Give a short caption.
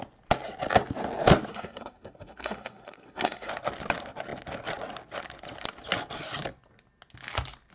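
Plastic shrink wrap being torn and crumpled off a cardboard Donruss football trading-card mega box as it is unwrapped and opened. The crinkling comes in irregular spells.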